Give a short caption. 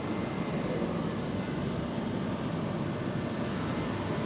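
Steady machinery noise, even and unbroken, with a faint steady high-pitched whine over it.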